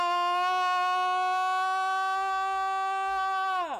Speech > Solo speech
VOXScrm-Blue Snowball Microphone, CU Scream, Long Nicholas Judy TDC
A long scream.
Blue-brand, Blue-Snowball, long, male, scream